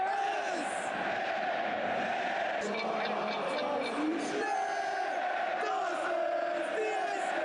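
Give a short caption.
A large block of football supporters singing a chant together, thousands of voices in unison.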